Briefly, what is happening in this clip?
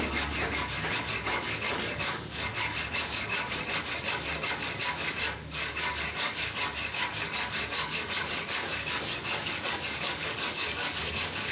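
Handsaw crosscutting a wooden door jamb in quick, steady back-and-forth strokes, trimming 4 cm off its length.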